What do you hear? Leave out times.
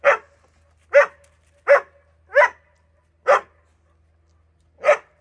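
Dog barking.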